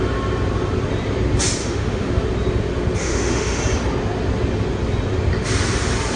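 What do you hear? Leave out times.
Vacuum-forming thermoformer running a forming cycle: a steady machine hum.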